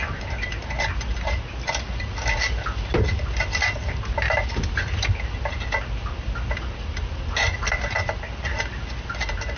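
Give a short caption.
Scattered small clicks and taps of a plastic cooling fan and its wire retention clips being fitted onto a metal CPU tower heatsink.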